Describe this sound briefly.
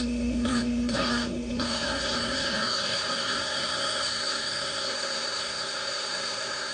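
Central Machinery 6-inch bench grinder running with its steady motor hum while a steel wood-lathe chisel is ground against the wheel, giving a grinding hiss.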